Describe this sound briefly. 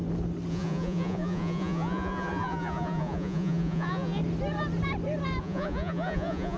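The towing motorboat's engine drones steadily, its pitch shifting slightly up and down a few times, over the rush of water and wind on the microphone.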